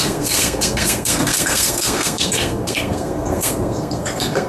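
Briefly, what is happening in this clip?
Children slurping and chewing jjajangmyeon (black-bean-sauce noodles), a quick irregular run of wet smacks and clicks.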